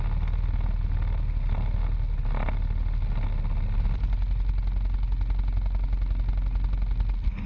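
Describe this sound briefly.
ATV engines running over rough, boggy ground, with a heavy steady rumble.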